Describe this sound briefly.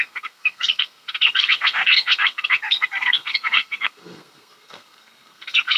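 Bulbul (the merbah lekir of bird trappers) calling in long runs of quick, chattering notes.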